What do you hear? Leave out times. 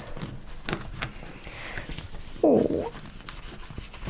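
Soft scratching and rubbing of paper as a bookbinding awl is wriggled back and forth through the crease of a folded stack of paper to pierce a sewing hole.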